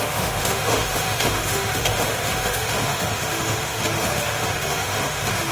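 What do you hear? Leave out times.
Electric bilge pumps running while pumping water out of a boat's bilge, a loud steady hum with rattling.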